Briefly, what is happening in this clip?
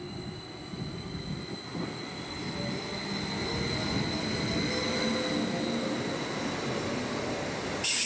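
Stadler FLIRT electric multiple unit pulling into the platform: rolling rumble with a thin, gliding electric whine.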